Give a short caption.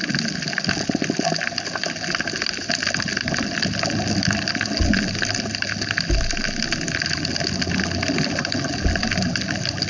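Underwater coral-reef soundscape: a steady crackle of many fine clicks over a constant hiss.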